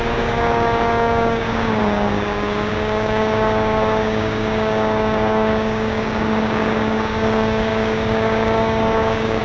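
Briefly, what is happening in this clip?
Electric motor and propeller of a ParkZone Stinson RC plane, heard from its onboard camera.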